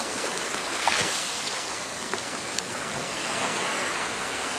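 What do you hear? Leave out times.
Small waves washing gently onto a rocky, sandy shore.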